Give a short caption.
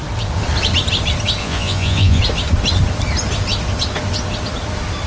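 Barn swallow twittering.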